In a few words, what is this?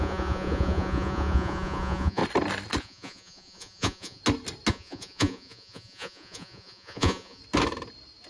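scooter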